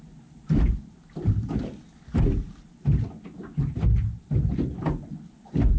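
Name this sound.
boat knocks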